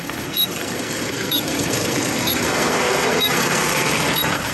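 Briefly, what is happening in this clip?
A vehicle driving past.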